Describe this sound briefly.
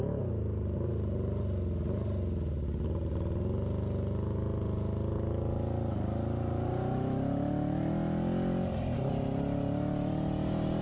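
1980 Honda CB750F's inline-four engine and exhaust while riding.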